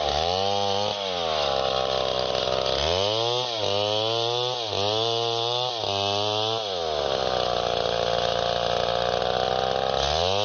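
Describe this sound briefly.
Stihl MS070 two-stroke chainsaw ripping a coconut log lengthwise into planks.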